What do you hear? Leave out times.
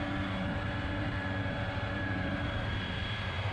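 Snowmobile engine running at speed.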